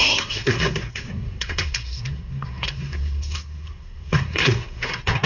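Kitchen glassware and containers handled on a counter: a series of separate clinks and knocks, the loudest cluster near the end, over a steady low hum.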